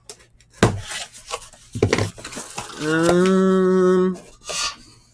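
Cardboard trading-card boxes being handled and slid on a table: a sharp click about half a second in, then irregular rubbing and scraping. Around the middle a man hums one steady note for just over a second.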